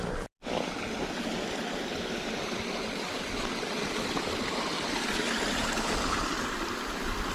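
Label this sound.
stream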